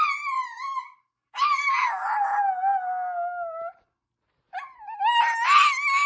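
A pet howling in long, drawn-out, wavering high notes. There are three howls with short breaks between them, and the middle one slides down in pitch.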